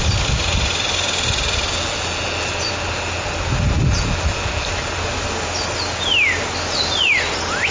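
Creekside outdoor sound: insects buzzing steadily at a high pitch, with a bird calling in quick sliding notes, falling ones late on and rising ones at the very end. Two low soft bumps, at the start and about three and a half seconds in, come from the rope and mesh trap being handled.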